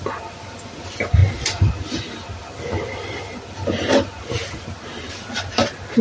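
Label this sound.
handling noise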